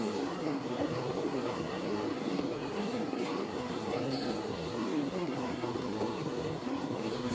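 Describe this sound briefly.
Shin-Keisei 100-series electric train with nose-suspended traction motors running, heard from the cab: a steady heavy drone of motors, gears and wheels on the rails.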